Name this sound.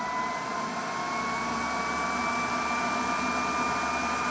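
hot-air blower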